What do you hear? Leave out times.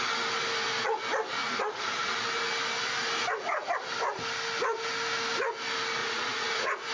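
Dog barking repeatedly in irregular quick runs at a running vacuum cleaner, over the vacuum's steady loud drone with a constant hum.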